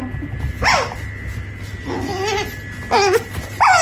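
Asian small-clawed otter calling in a series of about five short, high-pitched whining chirps with wavering pitch, the last two the loudest.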